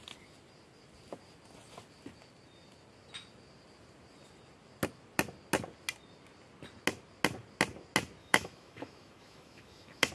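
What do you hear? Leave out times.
A small hammer striking the top of a wooden stake to drive it into the ground.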